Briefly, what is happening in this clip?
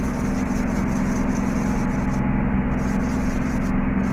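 Nail buffer rubbed back and forth over a toenail in quick, scratchy strokes, coming in runs with short pauses, over a steady low hum.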